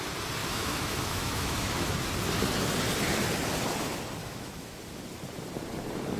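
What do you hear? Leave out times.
Sea waves washing on a shore.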